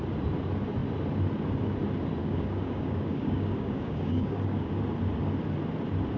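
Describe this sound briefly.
A WDP4D diesel locomotive's two-stroke V16 engine heard at a distance as it approaches, a steady low rumble.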